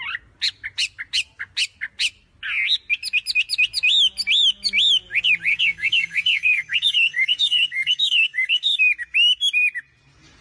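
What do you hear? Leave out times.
Chinese hwamei singing loudly.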